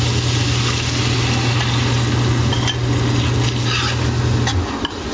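Palabok sauce sizzling in a hot wok as it is stirred with a metal ladle, with a few sharp ladle scrapes against the wok. A steady low hum underneath cuts out near the end.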